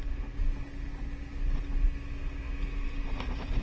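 Steady low hum of a boat's motor, with wind rumbling on the microphone.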